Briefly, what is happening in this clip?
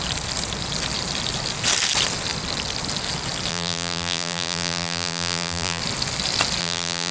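Burgers frying in a pan over a fire, a steady high sizzle, under the knocks and clicks of a knife cutting mushrooms and onion on a wooden board.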